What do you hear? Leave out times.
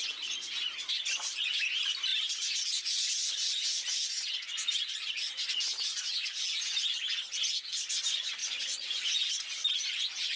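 A flock of budgerigars chattering with a dense, continuous run of rapid chirps and squawks.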